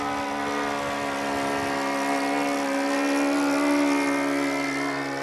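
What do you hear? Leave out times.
Radio-controlled Yak 54 model aeroplane flying, its O.S. FS-120 Surpass III four-stroke glow engine, freshly fitted with new bearings, running steadily.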